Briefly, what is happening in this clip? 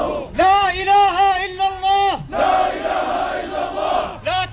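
Protest crowd of men chanting in call and response.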